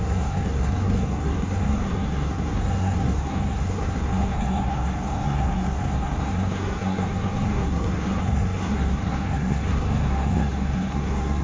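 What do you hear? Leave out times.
John Deere 318 garden tractor's air-cooled two-cylinder Onan engine idling steadily, freshly started from cold and warming up, with a faint high whine over the hum.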